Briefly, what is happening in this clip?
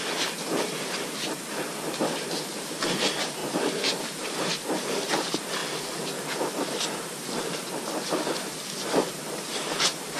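Footsteps and rustling on a muddy, leaf-strewn forest trail as people walk, with irregular soft crunches and knocks over a steady background hiss.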